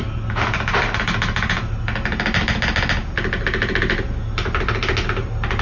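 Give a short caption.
Typing on an LZ XE top-mount keyboard with lubed Cherry MX Red linear switches on a stainless steel plate, in bursts of rapid keystrokes with short pauses between.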